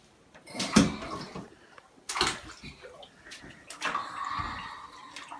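Water splashing and sloshing in a bathtub as hands drop in and stir around a bath bomb: three separate splashes, the first about half a second in and the loudest, the last a longer swishing.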